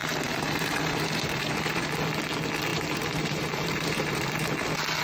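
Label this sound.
frying food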